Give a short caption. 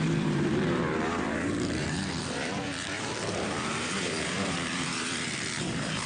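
Motocross dirt bike engines revving hard on a race track, the pitch rising and falling again and again as riders open and close the throttle through corners and jumps.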